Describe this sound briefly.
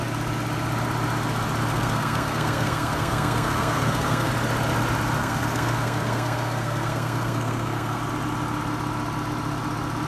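Nissan 300ZX (Z31) turbocharged V6 engine idling steadily and smoothly after being revived from long storage.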